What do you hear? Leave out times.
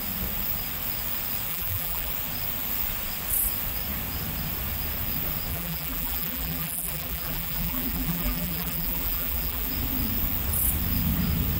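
Insects chirping steadily in a fast, even pulse.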